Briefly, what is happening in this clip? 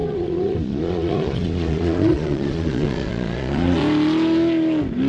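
Off-road race vehicles passing at speed one after another, engines revving up and down as the drivers work the throttle over the rough course.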